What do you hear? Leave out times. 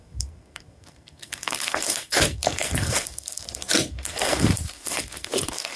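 Glossy slime being kneaded, stretched and squeezed by hand, giving irregular sharp sticky clicks and pops.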